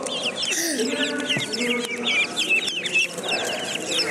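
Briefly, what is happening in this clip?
A group of silkie and bantam chicks peeping nonstop, with many rapid, high, downward-falling chirps overlapping one another.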